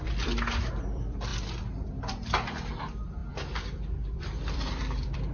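Footsteps scuffing on a gritty bare concrete floor: irregular soft scrapes and clicks, a few a second, over a low steady rumble.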